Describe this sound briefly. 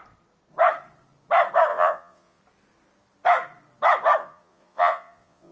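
A dog barking, about a dozen short sharp barks in quick groups of one to three with short pauses between them.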